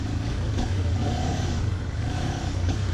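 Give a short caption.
Motorcycle engine running at low, steady revs while riding slowly.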